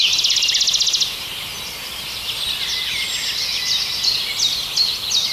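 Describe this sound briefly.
Outdoor wildlife ambience.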